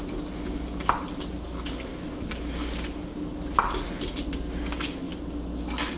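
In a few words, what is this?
shredded cheese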